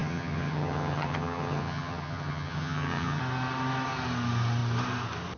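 Motorcycle engine running steadily, a little louder from about two and a half seconds in, then cut off abruptly near the end.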